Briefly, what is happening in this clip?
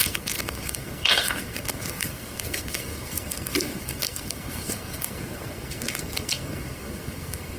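Scattered sharp clicks and sticky crackles as slime is squeezed and peeled out of a small plastic container, and the plastic is handled. The clicks come in clusters.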